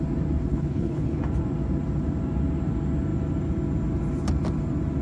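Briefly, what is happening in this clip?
Steady low rumble of a Boeing 737-800 heard from inside the cabin, its CFM56-7B jet engines and airflow running, with faint steady tones above it. A few faint clicks sound over it.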